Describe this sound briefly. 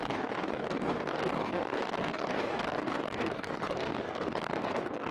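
Wind rushing over the microphone of a camera on a Honda ST1300 motorcycle riding at road speed: a loud, steady rush of noise that covers any distinct engine note.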